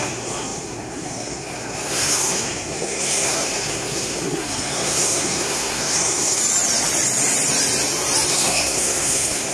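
Electric motors of RC drift cars whining, the high pitch rising and falling several times as the cars speed up and slow through the track, over a steady background din.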